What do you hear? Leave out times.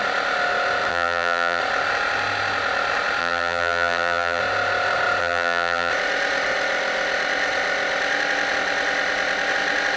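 Radio-controlled model boat's motor running, heard from a camera on board.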